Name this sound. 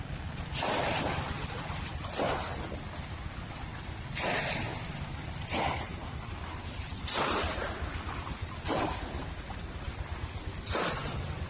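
water splash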